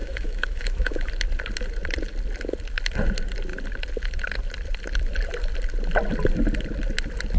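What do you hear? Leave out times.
Water moving around an underwater camera as it swims over a shallow reef: a muffled sloshing and gurgling, with a dense crackle of tiny clicks throughout.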